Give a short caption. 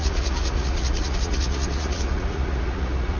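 Hand-twisted sea salt grinder grinding salt over a pot.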